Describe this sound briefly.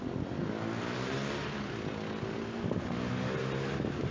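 A nearby vehicle engine running in slow traffic, its pitch drifting up and down a little, over steady wind noise on the microphone.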